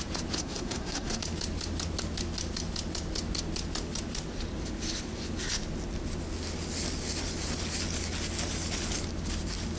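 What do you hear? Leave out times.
Dry scone ingredients being sifted through a fine stainless-steel mesh sieve.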